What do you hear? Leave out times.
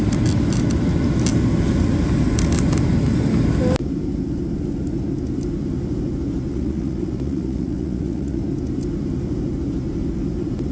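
Cabin noise of a Ryanair Boeing 737 airliner descending: a steady low rumble of engines and airflow heard from inside the cabin.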